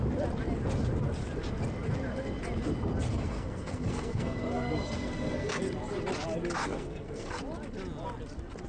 Court-St.-Étienne, Belgique - En attendant le train
Students waiting for the train in the small town of Court-St-Etienne, a friday evening.